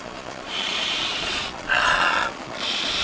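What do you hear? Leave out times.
A man sniffing deeply and breathing in and out while smelling a brand-new camera body.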